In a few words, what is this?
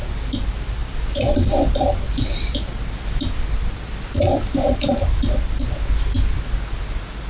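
computer mouse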